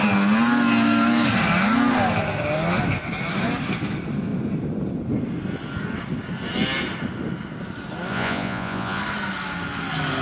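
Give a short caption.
Snowmobile engine revving up and down.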